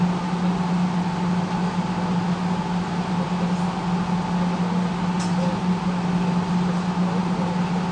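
Steady electric hum of a tram, a low drone with a fainter steady higher tone over a hiss, and a single short click about five seconds in.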